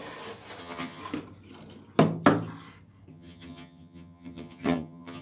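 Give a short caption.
Handling noise.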